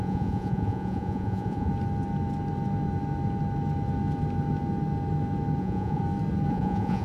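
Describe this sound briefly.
Road and engine noise inside a moving car's cabin: a steady low rumble.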